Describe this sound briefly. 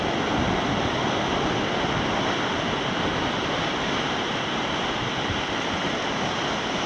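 Ocean surf: small waves breaking and washing over the shallows at the shoreline, a steady rush of water without pause.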